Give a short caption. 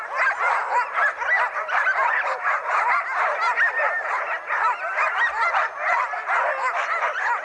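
A large team of harnessed sled dogs barking and yelping all together in a constant, excited din, as a team does when it is hitched up and eager to run.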